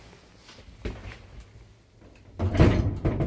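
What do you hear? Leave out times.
Passenger lift at the ground floor.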